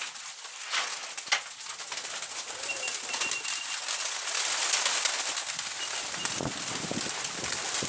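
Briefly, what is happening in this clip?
A flock of pigeons cooing and flapping their wings.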